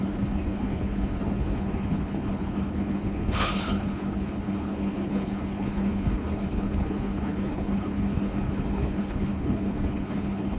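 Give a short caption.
Juki industrial sewing machine running at a steady speed, stitching a long side seam, with an even hum.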